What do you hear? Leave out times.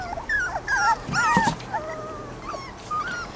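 Young puppies whimpering and yipping in short, high-pitched, rising-and-falling cries.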